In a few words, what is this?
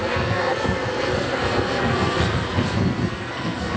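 model jet turbine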